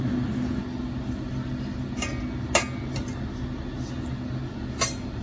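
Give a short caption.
A pot of soup being stirred with a plastic ladle, with a few light knocks against the pot, over a steady low hum.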